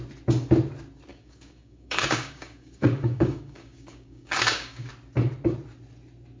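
Tarot cards being shuffled and handled, in short rustling, snapping bursts a second or two apart.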